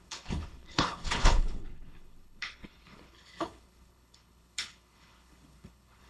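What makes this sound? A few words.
kitchen handling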